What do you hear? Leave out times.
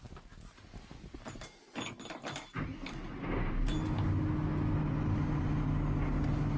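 Deutz-Fahr 8280 TTV tractor's six-cylinder diesel engine being started, heard from inside the cab: a few clicks.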